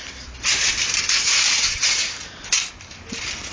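Crinkling and rattling of a loose steel tape-measure blade, pulled out of its case, being bunched up by hand, coming in bursts, with one sharp click about two and a half seconds in.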